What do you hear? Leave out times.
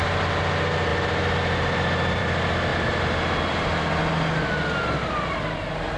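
Valtra tractor's diesel engine running steadily as it drives along.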